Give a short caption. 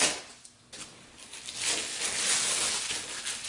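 Clear plastic packaging wrap rustling and crinkling as it is pulled off a rolled-up window blind, in irregular spurts with a few sharper crackles.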